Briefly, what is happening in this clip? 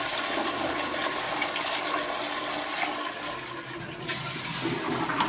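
Three public-restroom toilets flushed at the same moment.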